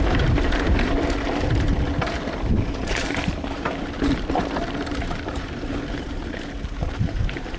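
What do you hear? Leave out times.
Mountain bike being ridden along a dirt trail: tyres rolling with scattered rattles and knocks over bumps, and a steady hum underneath.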